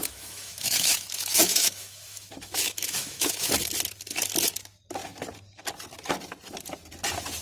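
Clear plastic bags crinkling and rustling in irregular bursts as bundles of plastic headbands inside them are handled.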